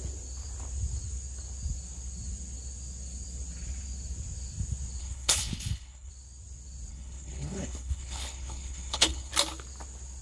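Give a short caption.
Vudoo V22 .22LR bolt-action rifle with a Liberty Renegade suppressor, fired and worked between shots.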